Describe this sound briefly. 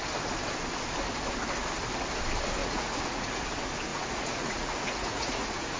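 Steady rainfall, an even, dense patter of drops, with a few sharper louder drop impacts.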